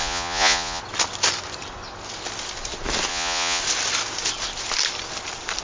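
Dry sunflower stalks being snapped and cut into pieces: a few sharp cracks, the loudest about half a second in, with rustling of dry leaves between.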